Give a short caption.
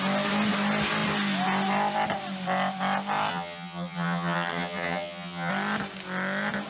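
Daihatsu Terios engine working hard under load as the SUV climbs a slippery mud track, its pitch rising and falling as the throttle is worked and the tyres slip.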